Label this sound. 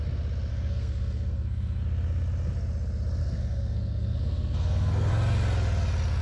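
motorcycle engine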